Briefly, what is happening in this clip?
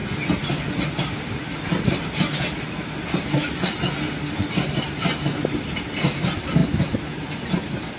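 Covered goods wagons of a freight train rolling past, their steel wheels knocking irregularly over rail joints above a steady rumble.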